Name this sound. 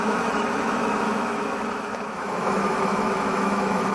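vehicle engine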